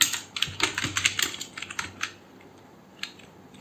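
Typing on a computer keyboard: a quick run of keystrokes lasting about two seconds, then two single key clicks near the end.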